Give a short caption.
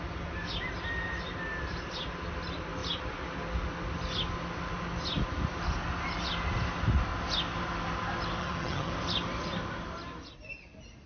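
Outdoor insect ambience.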